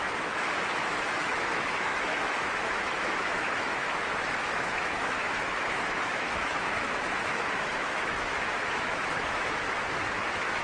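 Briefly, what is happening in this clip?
Audience applause that breaks out as the last orchestral chord fades and goes on at a steady, full level.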